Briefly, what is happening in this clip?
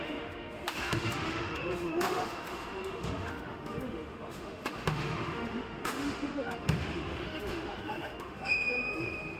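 Badminton rally on an indoor court.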